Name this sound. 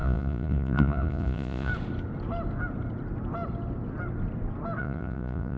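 goose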